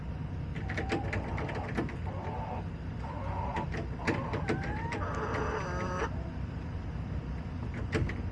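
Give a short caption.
Backyard hens clucking and calling in short bouts, a few notes gliding up in pitch, with scattered sharp taps in between over a steady low rumble.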